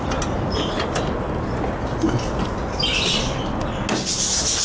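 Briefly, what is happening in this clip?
Wires and insulated spade connectors rubbing and rustling as they are worked loose by hand from a microwave's control-panel switches, with a couple of sharp clicks.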